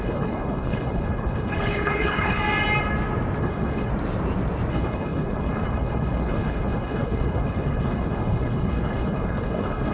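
Steady low outdoor rumble of distant city traffic and wind. About one and a half seconds in, a single held pitched tone with overtones sounds for about a second and a half.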